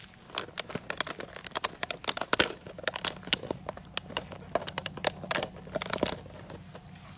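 Two Cane Corso puppies wrestling in the grass: a quick, irregular run of scuffling clicks and crackles, busiest in the middle and dying away near the end.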